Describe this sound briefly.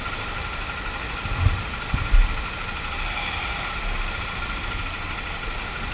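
Motorcycle moving slowly through traffic, heard from a mount on the bike: a steady engine and road hum, with occasional short low thumps.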